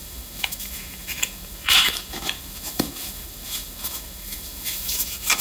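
Small clicks and taps from handling a plastic squeeze bottle of honey: one sharp click about one and a half seconds in, then a few fainter clicks.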